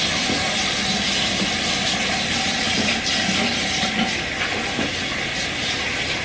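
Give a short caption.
Bathroom sink tap running steadily, a continuous watery hiss, while a face is being washed.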